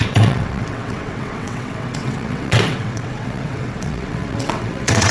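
Computer mouse clicking: a quick few clicks at the start, a single click a little before halfway, and another quick run of clicks near the end.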